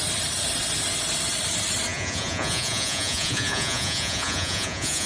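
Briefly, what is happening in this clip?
Toilet paper packing machinery running.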